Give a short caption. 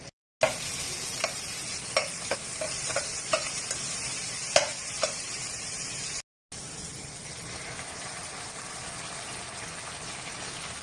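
Onion, garlic and vegetables sizzling in hot oil in a frying pan.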